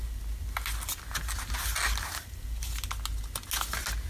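Paper handling at a desk: scattered light taps and clicks from fingers pressing a cardstock alphabet sticker onto a journal page, with a brief rustle about halfway through as the paper is handled and the next letter is peeled from its sticker sheet.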